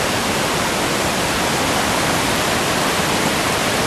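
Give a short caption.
Rocky stream rushing over boulders and through small rapids: a steady, even rush of water.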